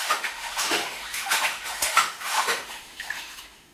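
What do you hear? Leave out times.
A baby slapping and splashing the water of a shallow bath with its hands, in quick irregular strokes.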